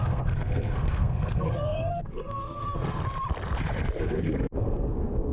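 Breaking surf and churning water washing over a camera held in the waves, buffeting the microphone with loud rough noise. The sound cuts out for an instant near the end.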